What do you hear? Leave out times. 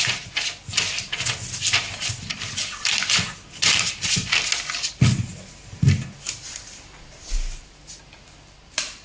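Silicone pastry brush swishing and scraping over parchment paper in a metal springform pan, spreading melted butter in many quick strokes. A few louder knocks come in among the strokes, two of them close together late on.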